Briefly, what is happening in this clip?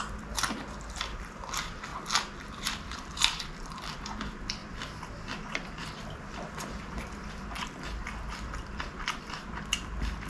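Close-miked chewing of fried chicken samosa: crisp pastry crunching and wet mouth clicks, irregular.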